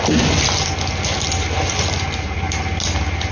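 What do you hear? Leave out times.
Loose slate pencils clicking and clattering against each other and the cardboard box as a hand rummages through them.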